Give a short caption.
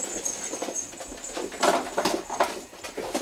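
A litter of six-week-old puppies playing and wrestling: small squeaks and yips over paws pattering on the floor.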